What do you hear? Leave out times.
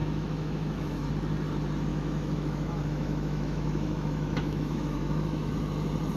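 JCB 3DX backhoe loader's diesel engine running steadily under load while the backhoe digs and swings.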